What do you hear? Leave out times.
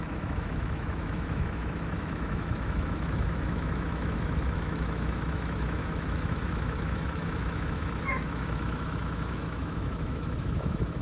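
Diesel engine of a 2018 MAN TGX 26.500 tractor unit, a 12.4-litre straight-six, idling steadily.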